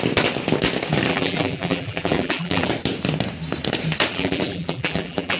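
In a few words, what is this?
firecrackers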